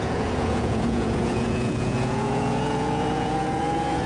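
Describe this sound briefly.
Kawasaki Ninja 250's parallel-twin engine heard from on the bike, revving up through the gears in a series of rising pulls, each broken by a shift, as it accelerates away.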